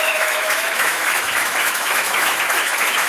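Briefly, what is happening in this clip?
Applause from the press-room audience and the panel, a dense, steady clatter of many hands.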